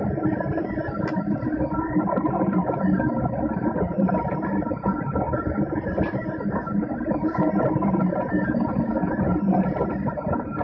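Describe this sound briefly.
Delta 3D printer running while it prints in clay: a steady mechanical hum with constant whining tones from its motors and extruder, and a few faint clicks.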